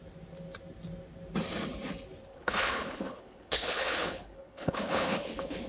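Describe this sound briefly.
A hand rummaging through freshly baked, crisp granola of oats, nuts and dried fruit: about five short, dry rustling bursts.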